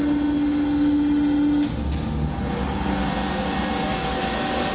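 Backing track of a stage performance: a held low note, two sharp hits about two seconds in, then low rumbling drones.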